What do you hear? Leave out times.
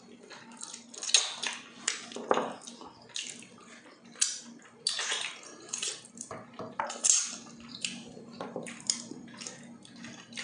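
Two people eating balbacua, braised trotters with rice, by hand: wet chewing and lip-smacking, with scattered clinks of a utensil against plates and a glass bowl. Faint steady hum underneath.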